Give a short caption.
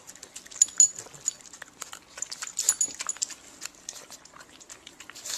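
A pug close to the microphone making many short, irregular noisy sounds, with scattered clicks.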